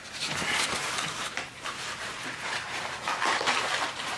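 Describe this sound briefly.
Packaging rustling and clicking as hands dig through a box of corrugated-cardboard-wrapped hookah parts and bags.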